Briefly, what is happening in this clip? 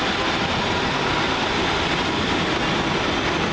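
Northern Rail multiple-unit train running past along the platform close by: a loud, steady rumble of wheels on rail with a faint whine above it.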